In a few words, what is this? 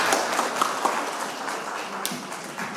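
applause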